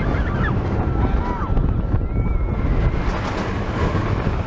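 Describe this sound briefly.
Roller coaster train of a Vekoma Boomerang running fast along its steel track, with a steady rumble and heavy wind buffeting the microphone.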